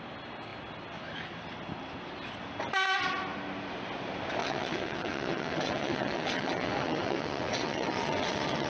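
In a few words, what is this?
train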